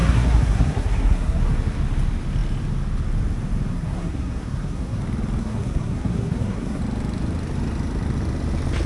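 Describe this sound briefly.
Street traffic: motorcycles and cars running past in a steady low rumble.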